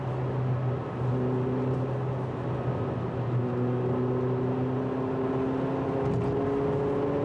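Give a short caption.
2006 Ford Fiesta ST150's 2.0-litre four-cylinder engine, with a cone air filter and resonator-delete exhaust, heard from inside the cabin as the car pulls through the gears.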